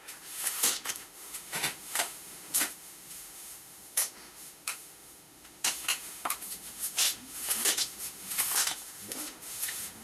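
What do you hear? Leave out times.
Telescopic aluminium step ladder being pulled out section by section, its aluminium tubes and rung locks clicking and clacking sharply as each section slides up and locks, about a dozen clicks at uneven intervals.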